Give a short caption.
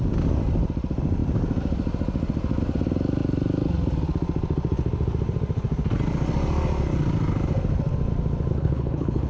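Yamaha WR250R's single-cylinder four-stroke engine running at low speed on a dirt trail, the throttle opening and easing several times.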